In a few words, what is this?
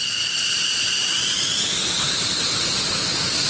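jet engine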